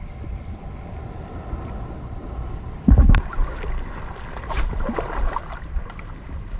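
Wind buffeting the microphone over moving water, with one loud sudden thump about three seconds in, followed by smaller splashes.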